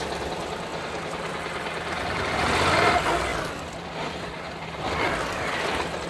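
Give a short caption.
Motorcycle engine running as the bike rides tight figure-eight turns around pylons.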